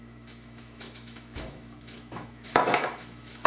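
A ceramic dinner plate set down on a wooden table: a sharp clink about two and a half seconds in and another just before the end, with faint room tone between.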